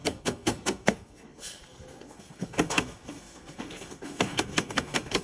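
Hammer striking wooden stair formwork in quick runs of sharp blows, about four or five a second, with a pause around the middle and a denser run near the end.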